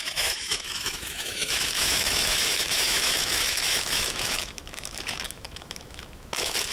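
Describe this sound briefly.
Disposable plastic gloves crinkling and rustling as gloved hands knead and shape cookie dough. It comes in several long stretches with short quieter pauses between.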